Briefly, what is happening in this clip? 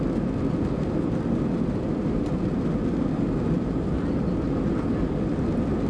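Airbus A320's jet engines at takeoff power, heard from a window seat inside the cabin during the takeoff run and climb-out: a loud, steady rush of noise with a deep rumble and a faint steady hum.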